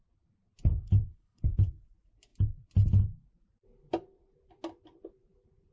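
A run of hard knocks and clicks from the mixer being handled, then a few lighter clicks of a screwdriver seating in a screw on the mixer's metal case, over a faint steady hum that begins about halfway through.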